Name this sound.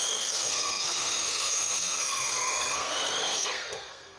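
mitre saw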